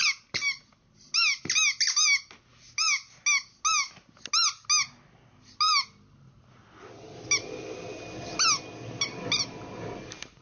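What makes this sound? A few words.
squeaky toy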